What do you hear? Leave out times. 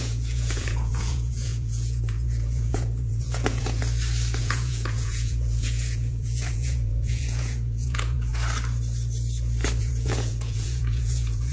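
Chunks of sky-blue baking soda crumbled and squeezed by hand, giving an irregular run of dry crunches and crackles as pieces break and powder falls away. A steady low hum runs underneath.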